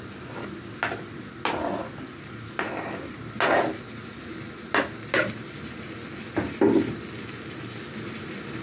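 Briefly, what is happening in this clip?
A metal spoon knocking and scraping against a wooden cutting board and a frying pan as chopped tomatoes are pushed into the pan.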